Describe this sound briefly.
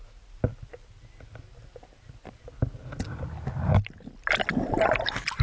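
Water sloshing and knocking against an underwater camera held beneath lake ice, with a low rumble and scattered knocks.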